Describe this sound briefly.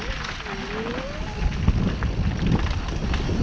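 Mountain bike descending a rocky downhill trail: tyres crunching over gravel and rock, the bike rattling, and wind on the helmet-mounted microphone.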